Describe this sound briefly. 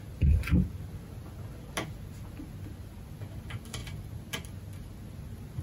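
Sparse small clicks and taps of soldering-iron and hand handling against wire terminals and a plastic housing during soldering.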